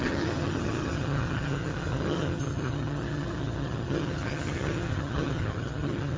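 Motorcycle engine running at low revs while riding in slow traffic, its low hum wavering a little in pitch, over a steady wash of road and traffic noise.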